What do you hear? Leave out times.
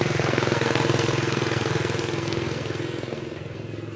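A motor vehicle drives past on the road.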